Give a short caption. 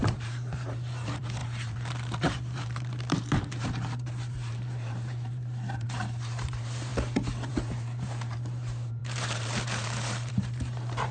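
A cardboard shipping box being opened by hand: packing tape ripping and cardboard crackling in sharp, irregular bursts.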